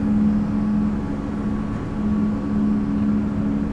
Maribor, Einspielerjeva, flour mill - silo resonances
the various drones created by the machinery of the flour mill interfere at certain spots, in manifold pattern, audible all over the place.
(SD702, DPA4060)
Maribor, Slovenia, 29 May 2012